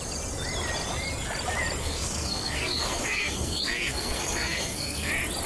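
Outdoor nature ambience: insects chirping steadily with scattered bird calls. It starts suddenly after a moment of silence.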